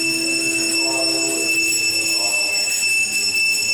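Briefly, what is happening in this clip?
Long held droning notes: one low note sustained for most of the time, with higher notes coming and going above it, over a constant high-pitched whine.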